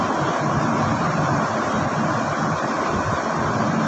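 Steady rushing background noise, an even hiss and rumble with no distinct events.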